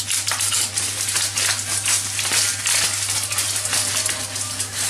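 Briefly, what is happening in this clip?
Aluminium foil crinkling and crackling as a foil parcel is unwrapped by hand, with a steady low hum underneath.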